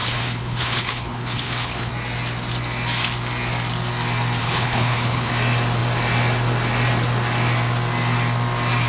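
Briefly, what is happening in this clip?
Outdoor heat pump units running.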